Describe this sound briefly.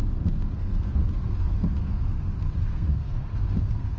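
Car cabin noise while driving on a wet road in the rain: a steady low rumble of tyres and engine, with a few light clicks scattered through it.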